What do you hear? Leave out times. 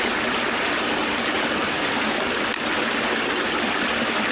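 Steady rush of water pouring from small outlets into a shallow canal, with a few sharp clicks and taps scattered through.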